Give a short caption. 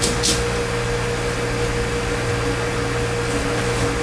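Two kittens scuffling and pouncing, with soft thumps and rustles of paws and bodies on carpet and a cloth-covered bed.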